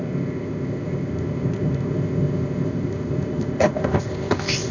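Shengshou mirror cube's plastic layers being turned by hand: a few sharp clicks late on, the first the loudest, then a short rasp. Under it runs a steady low hum.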